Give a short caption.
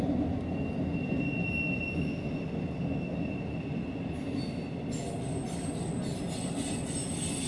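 CSX freight train of empty autoracks rolling steadily past.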